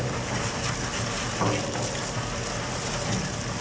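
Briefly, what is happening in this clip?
Industrial shredder running under load: a steady, heavy mechanical din over a low hum, with occasional cracks as material is torn.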